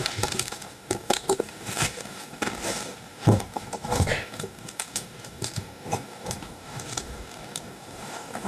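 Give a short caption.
Birch logs being stacked onto a woodpile, with irregular knocks of wood striking wood, and footsteps crunching in snow between them.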